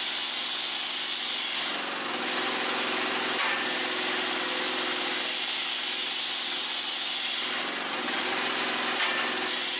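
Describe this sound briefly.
Homemade firewood processor running through its cycle with no log: the hydraulic chainsaw bar swings down and back up with its chain spinning, over the steady run of the hydraulic drive.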